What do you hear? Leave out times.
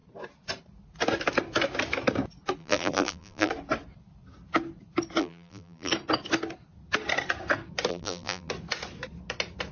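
Rapid hard clicks and clacks of cosmetic cases and bottles being set down and shifted in clear acrylic organizer drawers.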